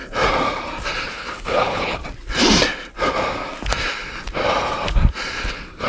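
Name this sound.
runner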